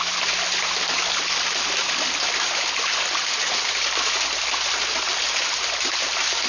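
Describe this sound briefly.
Small waterfall trickling down over rocks through a series of little plunge pools: a steady water sound dotted with small splashes and drips.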